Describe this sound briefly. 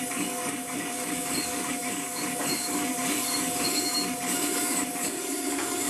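Dental milling machine grinding a zirconia block into a crown under a spray of coolant water: a steady grinding noise with a constant whine.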